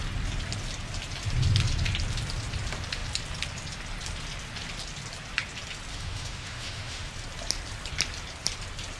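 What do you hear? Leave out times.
Steady rain falling, with many small drop ticks, under low rumbles that swell and fade several times.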